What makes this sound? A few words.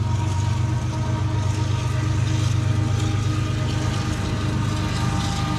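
freight train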